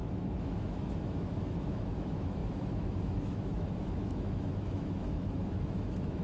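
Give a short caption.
Steady cabin noise inside a Boeing 737-300 on its descent: the hum of the CFM56-3 turbofan engines mixed with the rush of air past the fuselage, heard from a window seat beside the wing. It holds even and unchanging throughout.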